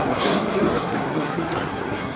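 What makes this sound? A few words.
surf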